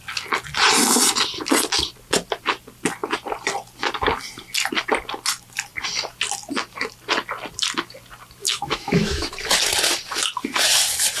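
Close-miked mouth sounds of a man biting into and chewing a Burger King Whopper with an onion ring on it: crunching and many wet chewing clicks. There is a noisy stretch about a second in and a longer one near the end.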